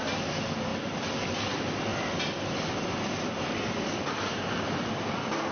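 Hands rubbing and squishing a thick biryani masala against the sides of a large metal pot (handi), over a loud steady rumbling roar, with a sharper knock near the end.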